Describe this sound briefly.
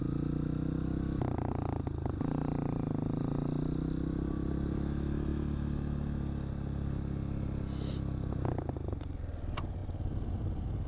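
Honda CRF230F dirt bike's air-cooled single-cylinder four-stroke engine running while riding.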